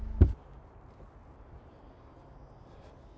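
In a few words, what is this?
thump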